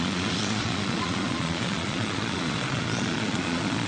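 Steady outdoor background noise: an even low rumble with a hiss over it.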